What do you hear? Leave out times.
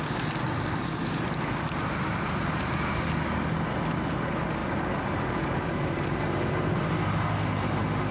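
Engine and road noise of a moving vehicle, heard from on board.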